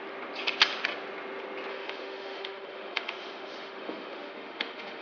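A printer running as it prints a breath-test result: a steady hum with a few short clicks and creaks, about a second in, near three seconds and near five seconds.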